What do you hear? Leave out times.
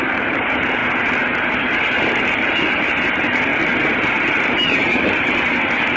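Heavy diesel earthmoving machinery running steadily.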